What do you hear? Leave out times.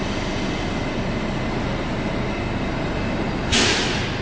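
Moscow Metro train running on the rails through a station.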